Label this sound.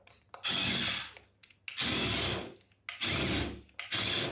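RC toy truck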